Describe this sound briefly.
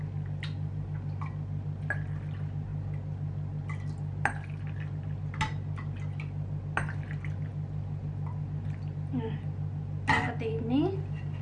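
A metal ladle clinking against a stainless-steel pot and glass jars, about nine short sharp clinks spread through, with liquid pouring as vinegar brine is ladled over sliced young ginger in the jars. A steady low hum runs underneath.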